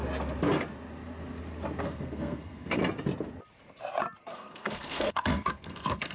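Camp cookware and utensils knocking and clattering as they are handled and packed into a plastic storage tote: wooden spoons, a frying pan and an enamel mug set into a bowl, in a string of separate sharp knocks.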